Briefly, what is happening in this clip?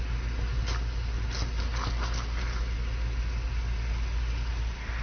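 Sugar syrup heating in a nonstick frying pan on an electric hob.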